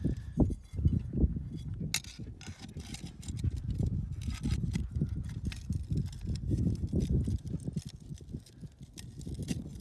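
Light metallic clicks and clinks of a cable ferrule and stake against a metal spade anchor plate as they are handled and threaded together, over a steady low rumble.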